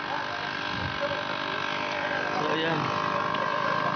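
Passing road traffic: a motor vehicle's engine hums steadily and grows louder near the end as it comes closer.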